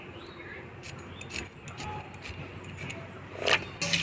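Scattered light clicks of a boti blade cutting young green jackfruit into small cubes, a few cuts a second.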